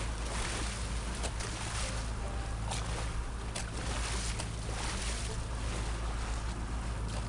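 Water rushing and splashing along the hull of a boat under way through choppy water, with wind buffeting the microphone and a steady low engine drone underneath.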